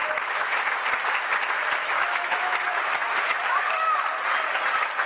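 Theatre audience applauding performers at a curtain call: dense, steady clapping, with a few faint voices in the crowd.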